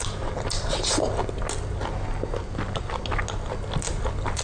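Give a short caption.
Close-miked chewing of a mouthful of curry-soaked rice and chicken eaten by hand: wet, sticky mouth sounds and lip smacks in a quick run of clicks, with a few louder smacks.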